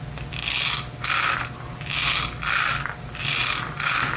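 Copper BBs rattling in a clear plastic funnel pushed into a tennis ball, shaken in short bursts about twice a second to keep the shot feeding through the spout into the ball.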